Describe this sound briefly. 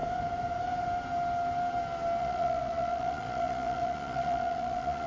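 DJI FPV drone's motors and propellers whining steadily in flight, a held single pitch that wavers slightly with throttle, over a rush of air noise.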